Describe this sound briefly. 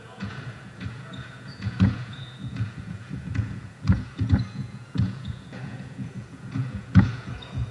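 A basketball bouncing on a court floor in irregular thuds, now and then in quick runs of dribbles. Short high squeaks, typical of sneakers on the court, come in between.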